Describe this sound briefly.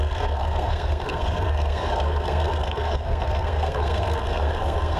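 Steady wind and road rumble on a handlebar-mounted camera's microphone as a road bicycle climbs, a constant low rumble with a hiss above it.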